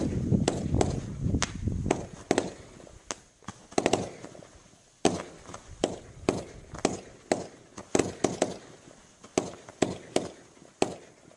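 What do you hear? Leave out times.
Low-noise consumer fireworks.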